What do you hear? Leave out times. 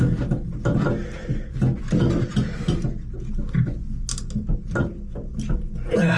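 Scattered knocks, clicks and handling noises as a bar clamp is worked into place behind a Moen shower valve inside the wall opening, to back the loose valve.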